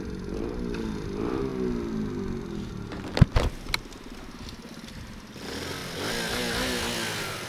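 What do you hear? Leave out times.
Honda C90 Cub's small single-cylinder four-stroke engine running at low speed and slowing as the bike rolls across a fuel station forecourt to the pump.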